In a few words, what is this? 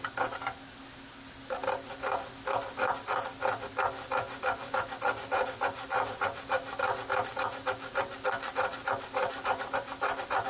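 scraping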